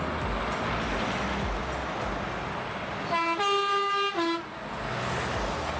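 Diesel truck engines running as lorries roll past. About three seconds in, a passing Volvo truck sounds its horn for just over a second: a lower note, a higher note, then the lower note again.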